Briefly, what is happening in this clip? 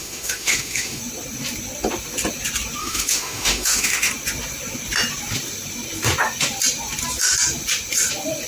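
Light, scattered clicks and taps of eggshell: eggs cracked against the rim of a plastic bowl and the shell halves knocking together as each yolk is passed back and forth to separate it from the white.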